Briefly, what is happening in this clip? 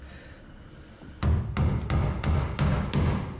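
A hammer driving a nail into a wooden stud to fasten a PEX pipe strap.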